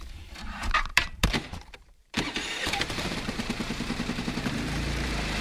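Predator portable gasoline generator starting: a few clicks and knocks, then the engine catches about two and a half seconds in and runs, settling to a steadier, lower speed about five seconds in. It starts easily in the snowy cold.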